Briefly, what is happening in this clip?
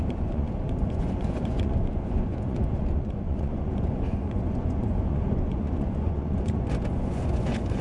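Car cabin noise while driving.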